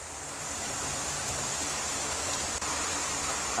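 A steady hiss of rushing noise, like a whoosh, that swells slowly and cuts off abruptly near the end.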